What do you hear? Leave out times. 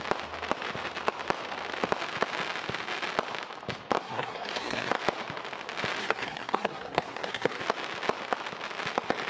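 Fireworks display: a dense, continuous crackle of many small pops from crackling stars, with sharper reports scattered all through.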